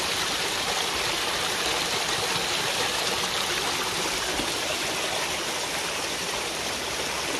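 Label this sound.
stream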